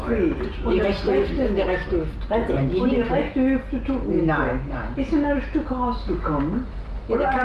haan, cafe karnstedt, konversationen - haan, cafe karnstedt, konversationen 02
gespräche unter älteren menschen im cafe karnstedt, nachmittags
soundmap nrw:
social ambiences, topographic fieldrecordings, listen to the people